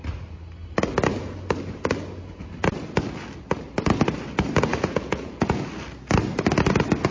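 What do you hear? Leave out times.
Fireworks finale.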